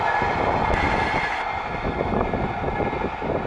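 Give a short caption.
Rajdhani Express passenger coaches rolling past at speed, their wheels clattering over the rail joints.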